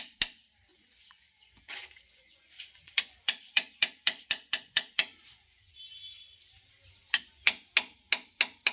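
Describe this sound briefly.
Hammer blows on a steel punch held against the PTO shaft seal in a John Deere tractor's rear housing.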